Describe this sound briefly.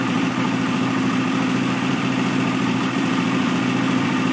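KTM 450 SX four-stroke single-cylinder motocross engine running just after its first start following a full service.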